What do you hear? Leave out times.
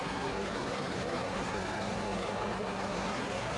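Hayter 48 lawnmower's single-cylinder petrol engine pull-started: a short pull of the recoil starter.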